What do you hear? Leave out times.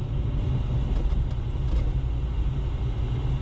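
A car driving steadily: a low, even rumble of tyre and engine noise, with a few faint ticks.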